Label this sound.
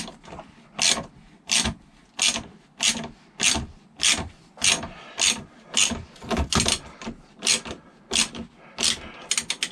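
ratchet wrench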